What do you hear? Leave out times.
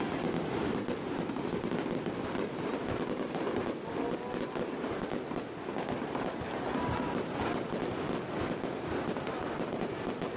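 Stadium fireworks display: many shells bursting in quick succession, a dense run of bangs and crackles with no pause.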